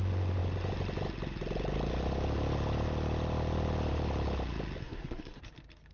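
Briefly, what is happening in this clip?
OS FT 120 Gemini four-stroke flat-twin model aircraft engine running steadily at high speed with its propeller turning, on its first run.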